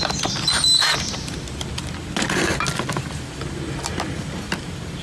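A 19.2-volt cordless drill driving screws in two short bursts, about half a second in and again past halfway, among scattered sharp clicks and clinks of the parts being handled.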